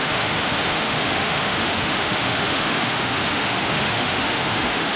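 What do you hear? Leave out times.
Small waterfall and its lower cascade pouring steadily over rocks.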